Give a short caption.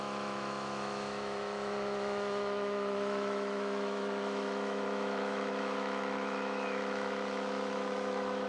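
Engine of a motorized hang-glider trike on floats opened up to full throttle for a takeoff from water.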